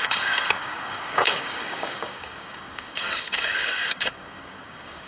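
A camera's lens motor whirring in two short spells as it refocuses, with one sharp click about a second in.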